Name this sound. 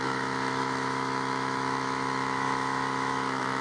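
milking machine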